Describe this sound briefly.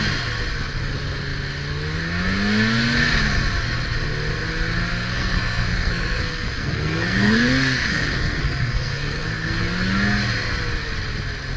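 Snowmobile engine running along a trail.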